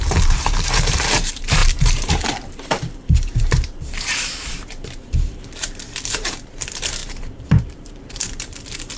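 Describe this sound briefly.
Foil trading-card pack wrappers being torn open and crinkled by gloved hands, with scattered sharp knocks and taps as packs and cards are handled on the table.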